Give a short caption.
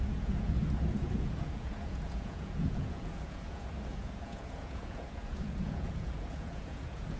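Steady rain falling.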